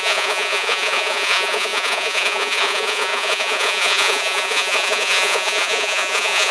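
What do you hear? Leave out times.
Husqvarna walk-behind concrete floor grinder running steadily, its grinding head abrading the slab: a constant grinding rasp with a whine through it and scattered light ticks. It is grinding water-damaged surface concrete down to sound concrete.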